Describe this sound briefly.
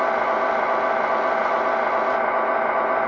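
Steady mechanical whir from the radio-controlled Tamiya King Hauler wrecker while its underlift raises the front of a toy truck, holding one even pitch throughout.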